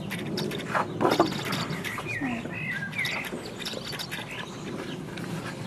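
Small birds chirping, a few short twittering calls one and a half to two and a half seconds in, over steady outdoor background noise, with a couple of short knocks about half a second in.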